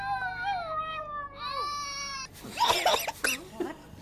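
A baby crying while a small shaggy dog howls along in long, wavering calls that slide down in pitch. About two and a half seconds in, the calls cut off and are replaced by voices.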